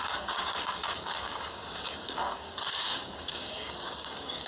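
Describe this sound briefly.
Chunky orchid potting medium crunching and rattling in a thin plastic cup as it is pressed in around a seedling.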